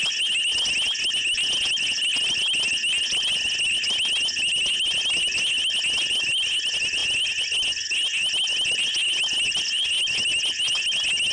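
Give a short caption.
Loud, dense night chorus of many high-pitched calls merging into one steady, shrill trill.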